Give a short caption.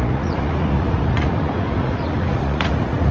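City street ambience: a steady rumble of traffic.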